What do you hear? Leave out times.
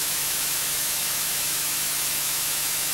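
Steady static hiss with a faint electrical hum underneath, unchanging throughout: the noise of the recording chain with no live sound on it.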